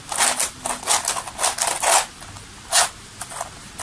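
3D-printed Axis Megaminx twisty puzzle being turned by hand: about ten short plastic clicks and rasps of its layers turning, unevenly spaced.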